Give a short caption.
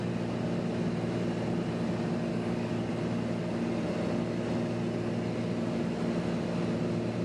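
Single-engine light aircraft's piston engine and propeller droning steadily, heard inside the cockpit, on approach to land.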